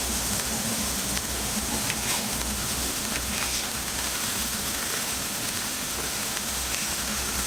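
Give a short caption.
Burger patties sizzling in grease on a hot flat-top griddle: a steady frying hiss with a few small pops.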